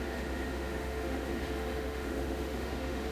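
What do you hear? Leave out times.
Bobcat S205 skid-steer loader's diesel engine running steadily and loudly while the loader tips asphalt mix from its raised bucket.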